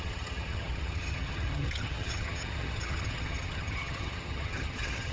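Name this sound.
wind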